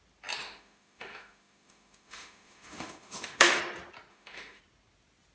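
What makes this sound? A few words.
hand tools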